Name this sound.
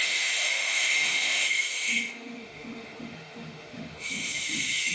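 hiss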